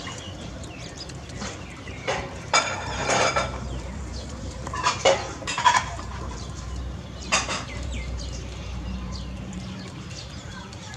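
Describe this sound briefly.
Short, high-pitched animal calls, repeated several times at irregular intervals, with a few sharp clicks between them.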